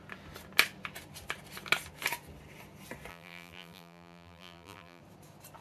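Light handling sounds of a knife and its black plastic sheath on a cutting mat: a few sharp clicks in the first half, the loudest about half a second in, then scattered soft ticks, over a faint steady hum.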